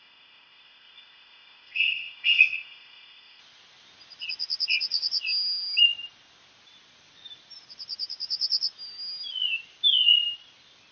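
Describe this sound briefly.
Birdsong: several small birds chirping.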